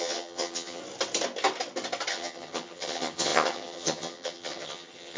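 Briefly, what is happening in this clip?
Two Beyblade X tops spinning and clashing in a plastic stadium: a dense rapid clicking and rattling broken by several sharp hits, as the attack top Phoenix Feather strikes Night Shield, whose 3D-printed Gear Needle bit scrapes along the stadium's Xtreme line.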